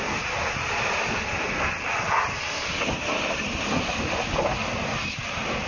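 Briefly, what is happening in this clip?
High-pressure washer jet spraying water onto a truck's tyres, wheel rims and mudguards, washing off mud: a steady loud hiss that changes in texture as the jet moves over rubber and metal.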